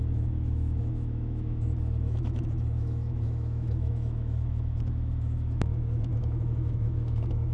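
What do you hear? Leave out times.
Takeuchi TB235-2 mini excavator's diesel engine running steadily with a low drone, heard inside the cab while the boom digs.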